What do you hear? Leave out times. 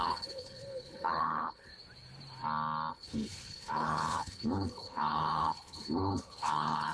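Blue wildebeest herd calling: about a dozen short, moo-like calls from several animals, one after another and sometimes overlapping. A steady pulsing insect trill runs underneath.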